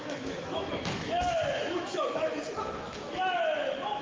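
Shouts from spectators or cornermen in a large hall: two drawn-out calls, each falling in pitch, with a few scattered thuds, typical of fighters' feet or gloves in the ring.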